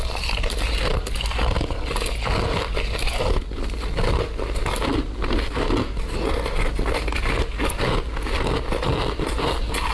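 Shaved ice being bitten and chewed close to the microphone: a dense, rapid run of crisp crunches and crackles as the icy chunks break between the teeth.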